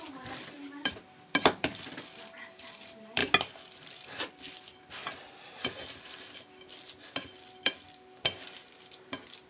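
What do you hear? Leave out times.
An orange plastic spatula stirring and mashing a thick mixture of mashed potato and minced meat in a large bowl, with irregular scrapes and knocks of the spatula against the bowl.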